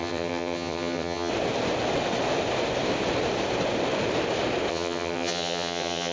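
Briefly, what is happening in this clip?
Wind rushing over the microphone of a moving motorcycle, a steady rumbling roar.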